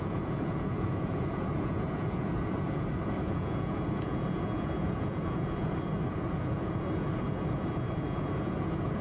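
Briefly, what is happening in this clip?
Steady cabin roar of a Boeing 747-400 in flight, heard from a window seat: the drone of its General Electric CF6-80C2 turbofans mixed with rushing airflow, with faint steady whines above.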